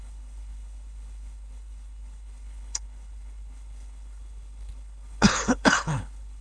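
A man coughs twice in quick succession, short and harsh, about five and a half seconds in. A single faint click comes a few seconds before.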